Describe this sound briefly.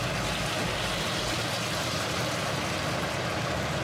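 Boiling water poured in a steady stream from a stainless steel pot into a hot pan of browned beef chunks, splashing onto the meat.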